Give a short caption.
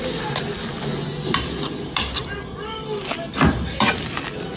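Metal potato masher mashing kumala (sweet potato) in a stainless steel saucepan, with a string of irregular sharp knocks as the masher strikes the pot.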